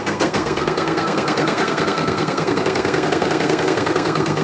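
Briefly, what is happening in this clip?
Computerized household embroidery machine stitching a design: a fast, even rattle of needle strokes, with a motor whine that shifts a little in pitch as the speed changes.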